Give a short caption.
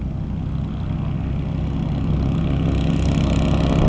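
Light aircraft's Valley Engineering Big Twin four-stroke twin-cylinder engine and propeller at takeoff power, growing steadily louder as the plane takes off and comes close by.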